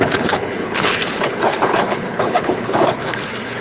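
Foil-wrapped baseball card packs rustling and clicking as they are handled, slid out of their cardboard box and set down in a stack: a run of short, irregular crinkles and light taps.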